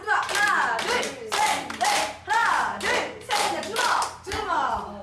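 A group of women chanting a rhythm game together while clapping their hands and slapping their knees in time, roughly two claps a second.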